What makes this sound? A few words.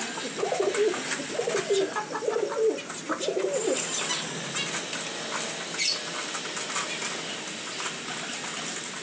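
pigeon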